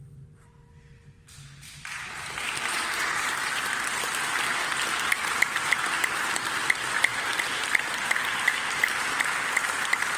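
The last held note of a viola and piano dies away, and about two seconds in the audience starts applauding, then keeps clapping steadily with a few sharp claps close by.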